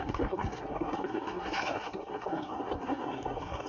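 Axial SCX10 Pro radio-controlled rock crawler climbing a near-vertical rock face: irregular scraping, clicking and knocking of its tyres and chassis against the rock.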